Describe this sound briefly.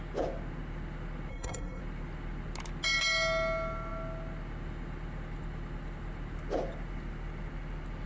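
Heavy-equipment diesel engine running at a steady low hum.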